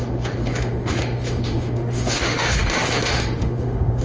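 Tarot cards being handled and shuffled: a quick flutter of card clicks about two and a half seconds in, lasting about a second, over a faint steady hum.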